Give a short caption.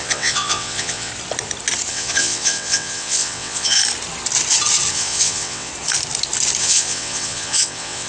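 Mojito being made in tall glasses: a muddler knocking and grinding lime and mint against the glass bottom, with repeated glassy clinks.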